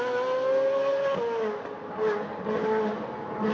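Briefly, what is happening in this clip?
Several high-performance car engines, one after another, revving and accelerating hard, the pitch climbing and dropping with each rev.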